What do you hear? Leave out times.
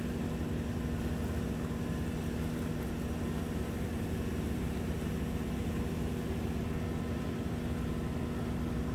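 A boat's engine running with a steady hum, with water rushing past the hull as the boat crosses choppy river waves.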